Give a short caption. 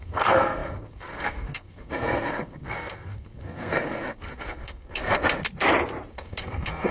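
Mountain bike rattling and clicking as it rolls over a rough, leaf-covered dirt trail: quick irregular clatters and jangles from the bike, over the rustle of tyres on leaves and dirt.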